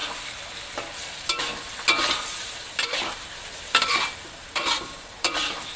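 Metal spatula scraping and scooping around a metal wok as broccoli and tofu are stir-fried in sauce, a scrape roughly every half second to second, over a steady sizzle of the sauce cooking down.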